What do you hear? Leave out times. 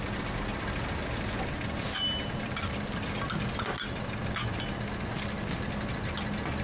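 A steady low machine hum with faint griddle sizzle.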